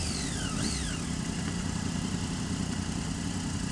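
Triumph Daytona 675 motorcycle riding with wind rushing over the microphone; in the first second the engine's pitch falls, rises in a quick blip and falls again as the rider rolls off and downshifts, then the wind and engine noise hold steady.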